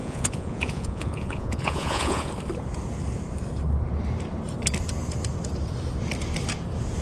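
Spinning reel and bent rod being worked against a hooked king salmon: scattered light clicks and taps over a steady low rumble, with a short swish about two seconds in.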